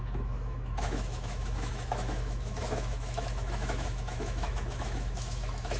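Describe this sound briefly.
Seasoning being shaken from a spice bottle onto thin-sliced raw beef.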